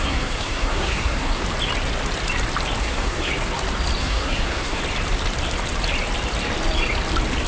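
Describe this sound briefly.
A small stream running steadily, with faint, scattered bird calls over it.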